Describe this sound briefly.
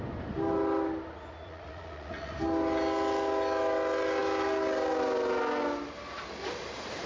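Freight locomotive's multi-note air horn sounding the grade-crossing signal, long, long, short, long, over the rumble of the approaching train. The pitch of the last long blast drops as the locomotive passes, and the rumble and clatter of the train rolling by follow.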